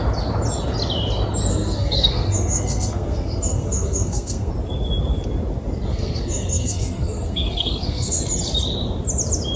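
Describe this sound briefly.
Woodland songbirds singing and calling, many short high chirps and trills from several birds, over a steady low rumble.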